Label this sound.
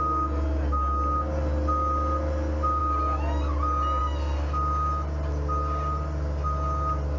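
skid steer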